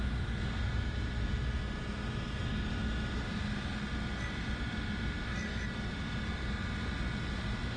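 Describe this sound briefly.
Bench grinder running steadily, a steady hum with a high whine, as water-pump bolts are held to the wheel to clean their threads.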